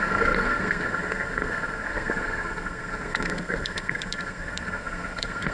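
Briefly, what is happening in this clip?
Single-cylinder dual-sport motorcycle riding a gravel track, heard from a camera mounted on the bike: a steady engine drone with frequent irregular sharp knocks and rattles from bumps and stones.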